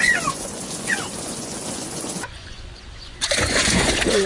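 Steady rain dripping and trickling onto a wet deck, with a few short high chirps. After a break of about a second, water splashes in a plastic kiddie pool.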